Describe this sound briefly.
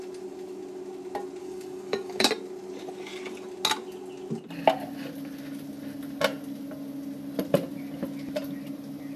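Scattered knocks and clinks of a silver pomfret and wet hands against a stainless steel basin of water.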